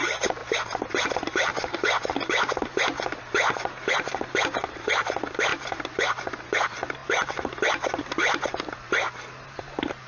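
Hand-pumped pressure sprayer being pumped up: a quick, scratchy run of pump strokes, several a second, for about nine seconds, then two last strokes near the end.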